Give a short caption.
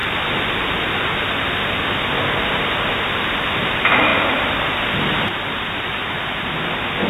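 Steady hiss of heavily amplified room tone.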